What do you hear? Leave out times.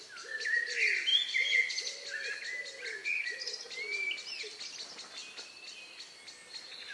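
Several forest birds singing, with overlapping whistled phrases, chirps and rapid trills.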